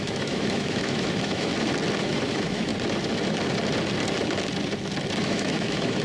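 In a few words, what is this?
rain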